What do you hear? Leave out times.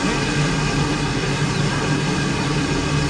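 GWR 1400 class 0-4-2 tank locomotive No. 1450 standing at the platform, letting off a steady hiss of steam.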